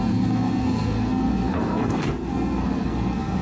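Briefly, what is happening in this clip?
Tracked hydraulic excavator's diesel engine running steadily while it works its bucket.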